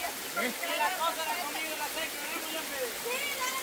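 Indistinct overlapping chatter from a group of people, over the steady rush of a shallow river flowing around them.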